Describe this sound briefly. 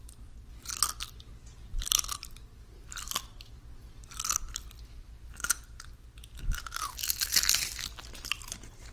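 Crispy fried chicken being bitten and chewed right up against a binaural microphone.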